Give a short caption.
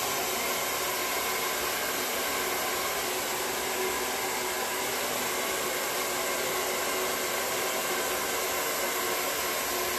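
Handheld hair dryer running steadily, blowing air through hair as it is blow-dried.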